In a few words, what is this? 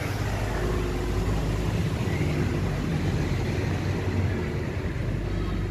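vehicle engine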